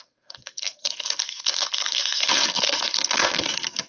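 Wrapper of a 2019-20 NBA Hoops Premium basketball card pack crinkling and tearing as it is ripped open by hand. A few light clicks come first, then about three seconds of dense crinkling, loudest in the middle.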